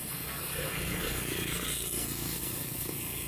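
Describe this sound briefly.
A motorcycle passing on the road.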